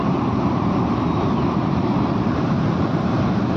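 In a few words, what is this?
flood water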